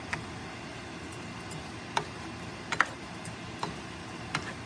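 A spatula knocking against a stainless steel frying pan while bitter melon and ground beef are stir-fried: about five scattered sharp clicks, the loudest about three seconds in, over a steady low noise from the frying.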